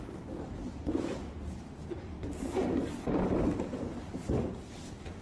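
Large cardboard box being handled and tipped over onto its side, with two dull knocks as it comes down on the table, the louder one a little past halfway.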